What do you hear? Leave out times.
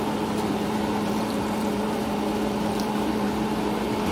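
Coconut-milk fish curry simmering in a wok on the stove, over a steady background hum.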